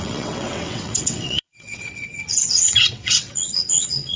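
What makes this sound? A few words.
flycatcher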